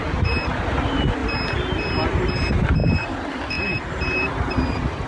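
Hoverboard beeping, a run of short high beeps about two a second, over low wind and rolling rumble.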